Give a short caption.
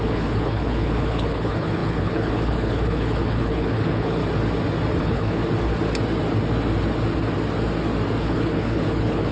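A steady mechanical hum over a constant hiss, unchanging in level and pitch.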